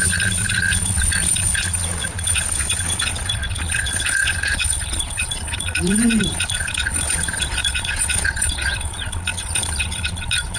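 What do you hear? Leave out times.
Bells on grazing white zebu-type cattle clinking and jingling on and off as the animals move their heads.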